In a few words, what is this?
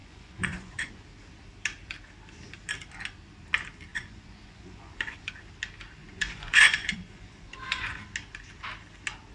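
spoon in bowl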